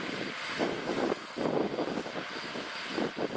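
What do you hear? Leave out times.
John Deere S680 combine and 9360R four-wheel-drive tractor running together while harvesting wheat, the combine unloading grain into the tractor's grain cart on the move. The machinery makes a steady, heavy din that swells and fades.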